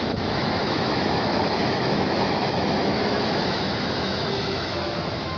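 E257-series limited express electric train running through a station at speed without stopping: a loud rush of wheel and running noise that builds to its loudest about one to two seconds in as the cars go by, then eases off as the train draws away.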